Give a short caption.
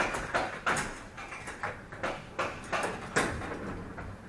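Swivel office chairs being pushed and shifted about.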